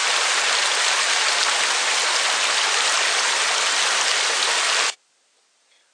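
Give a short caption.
Small mountain stream rushing over rocks in a steady, loud, even rush.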